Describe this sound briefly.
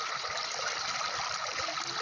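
Water running and splashing over stones in a shallow rocky stream, a steady even rush.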